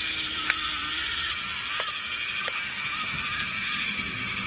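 Small electric drive motor and gearbox of a miniature metal tracked model tractor running with a steady high whir as it crawls forward, with a few sharp clicks along the way.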